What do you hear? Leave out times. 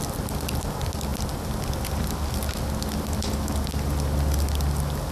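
A fire burning, with irregular sharp crackles and pops over a steady low rumble.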